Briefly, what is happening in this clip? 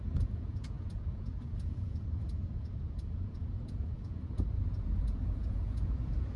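Cabin noise of a Hyundai HB20 with the 1.6 four-cylinder engine and four-speed automatic, driving.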